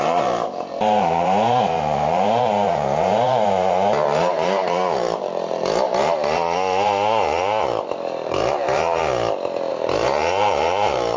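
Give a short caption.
Large two-stroke chainsaw ripping lengthwise along a big log, running hard with its engine speed rising and falling over and over as it cuts.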